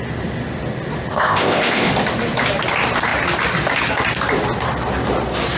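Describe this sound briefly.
Tenpin bowling ball landing on the lane with a single thud.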